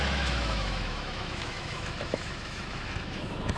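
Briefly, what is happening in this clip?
Nissan Pathfinder four-wheel drive crawling past at close range on a rough bush track.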